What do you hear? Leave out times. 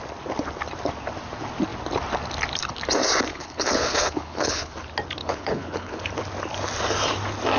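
Close-miked eating of spicy raw-fish noodles.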